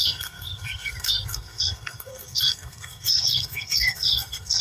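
Rabbits chewing and tearing fresh green grass: faint, crisp crunching and rustling in quick, irregular bursts.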